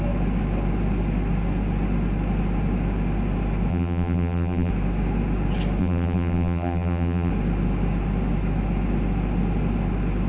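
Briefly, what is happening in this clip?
Steady low mechanical hum with a faint even hiss, unchanging throughout.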